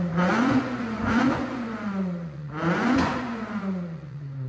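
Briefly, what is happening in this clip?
Vauxhall C20XE 2.0-litre 16-valve four-cylinder engine on individual throttle bodies, heard at the exhaust, being blipped over and over in quick free revs that rise and fall.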